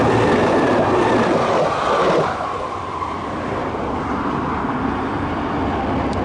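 Kintetsu 'Blue Symphony' (Ao no Kōkyōkyoku) sightseeing express, an electric train, passing close by with its wheels clattering over the rails. The sound is loud for about three seconds, then drops and carries on more softly as the train moves away.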